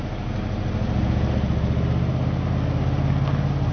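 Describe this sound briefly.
1997 GMC four-door utility-bed pickup's engine running as the truck is driven about.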